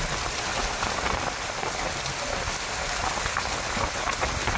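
Safari jeep driving on a gravel track: a steady crackle of tyres on loose gravel with scattered small clicks, over a low rumble of the vehicle and wind on the microphone.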